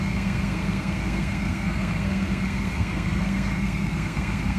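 Steady drone in the cabin of a Boeing 757-300 during pushback, with a low hum that comes and goes over the hiss of the cabin air.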